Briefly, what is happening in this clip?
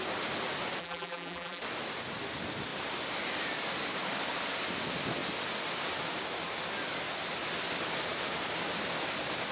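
Cyclone-force wind rushing through trees and coconut palms: a loud, steady rush of noise.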